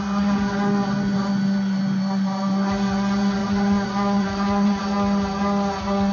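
Electric orbital sander running steadily against the boat's hull, sanding off the old name and its adhesive. It makes a loud, even motor hum that holds one pitch.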